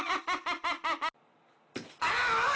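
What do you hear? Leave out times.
A man screaming.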